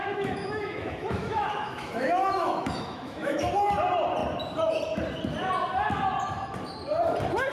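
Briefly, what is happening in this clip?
Live game sound of a basketball game on a hardwood gym floor: sneakers squeaking, a basketball being dribbled and bouncing, and players calling out, in a large echoing hall.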